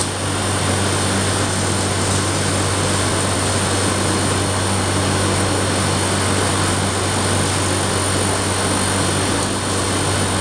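Gas-fired cotton candy machine running: a steady whirring noise with a low hum as its head spins sugar into floss.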